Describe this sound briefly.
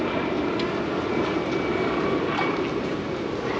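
Steady low roar of outdoor city background noise.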